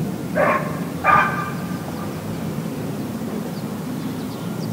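A dog barks twice, about 0.7 s apart, in the first second and a half, over a low steady rumble, with faint high chirps later on.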